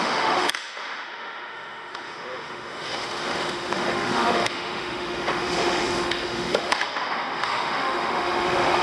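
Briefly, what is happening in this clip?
Hockey skates scraping and carving on rink ice as players skate in.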